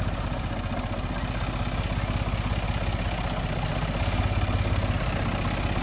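John Deere tractor's diesel engine running steadily at low speed as the tractor creeps along, with an even, rapid firing beat. A brief hiss about four seconds in.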